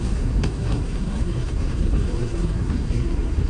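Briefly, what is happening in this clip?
A computer mouse clicking a few times, faint and spaced apart, over a low steady room hum.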